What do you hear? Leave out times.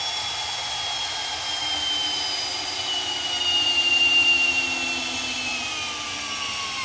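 Milwaukee M18 Fuel 2804 hammer drill in low gear, its motor and gearbox whining as it spins against a disc-brake dyno. The whine sinks steadily in pitch as the brake loads the drill down.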